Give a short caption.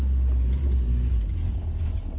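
Starter cranking the stalled 1985 Nissan 720 pickup's engine, which does not catch.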